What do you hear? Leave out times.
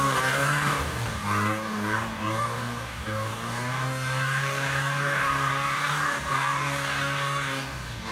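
Off-road 4x4 engine running hard at high revs as the vehicle churns through deep mud, wheels spinning and throwing mud and water.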